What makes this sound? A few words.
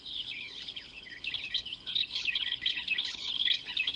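birds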